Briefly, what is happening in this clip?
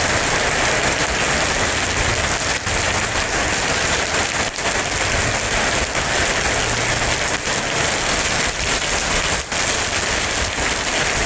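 Steady rain falling on wet pavement, a dense even hiss made of countless small drop splashes.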